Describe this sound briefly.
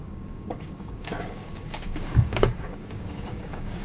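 2019 Prizm baseball cards being handled and sorted by hand, with a few irregular sharp clicks of the stiff card stock over a faint rustle.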